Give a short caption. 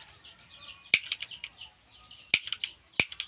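Small birds chirping steadily, broken by several loud, sharp clicks.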